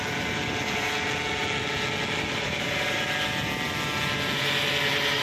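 Engine and propeller of a powered paraglider trike flying overhead, a steady drone.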